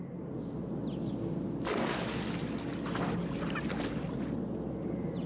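A cat falling into a swimming pool: a sudden splash about one and a half seconds in, then a couple of seconds of splashing as it scrambles out of the water. Faint bird chirps and a steady low hum sit underneath.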